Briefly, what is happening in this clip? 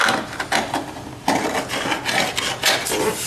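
Hand scraper dragged in short, irregular strokes across a 1991 Club Car DS golf cart's body panel, lifting paint softened by chemical paint remover.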